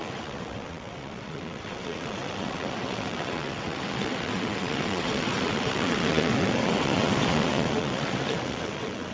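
Ocean surf washing onto a beach, a steady rush that swells louder about five and a half to seven and a half seconds in. A few ukulele notes come in near the end.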